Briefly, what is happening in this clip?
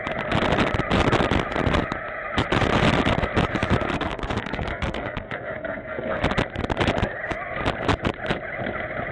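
Remote-control 4x4 truck's motor and gears whining loudly as it drives, picked up by a camera mounted on the truck itself, with constant rattling and knocks as it jolts over boards and bumpy ground.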